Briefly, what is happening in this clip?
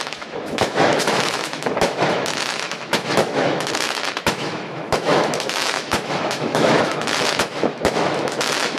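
Multishot firework cakes firing: a rapid run of launches and bursting bangs with crackle.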